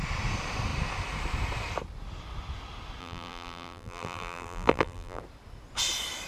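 Breath blown by mouth into the small inflation tube of a kayak seat cushion: long exhales of about two seconds each, broken by short pauses. Two sharp clicks come a little past the middle, and a louder, squeaky hiss follows near the end.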